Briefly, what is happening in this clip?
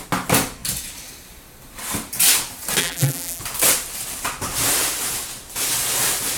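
A cardboard hobby box of trading cards being opened and its foil-wrapped packs handled.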